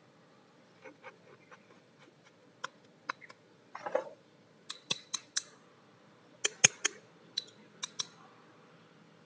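Handling of a chrome motorcycle handlebar end weight: irregular sharp metallic clicks and taps, loudest around seven seconds in, with a brief rustle about four seconds in.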